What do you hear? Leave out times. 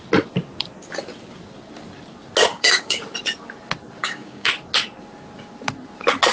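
Irregular light clicks and taps, a couple of dozen scattered unevenly.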